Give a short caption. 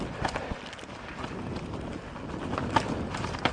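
Mountain bike riding down a rough trail.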